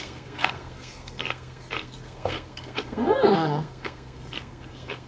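A person biting into a crunchy chip and chewing it, with a sharp crack at the first bite and a run of crunches after. About halfway through comes a short hummed "mmm" that rises and falls in pitch.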